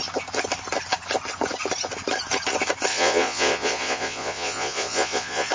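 Bare feet thudding quickly and evenly on a foam yoga mat during mountain-climber exercises, a fast steady rhythm of soft footfalls.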